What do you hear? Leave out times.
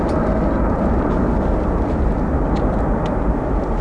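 Boeing 777-300ER's GE90 jet engines running loud and steady, with a whining tone that falls slowly in pitch as the aircraft moves.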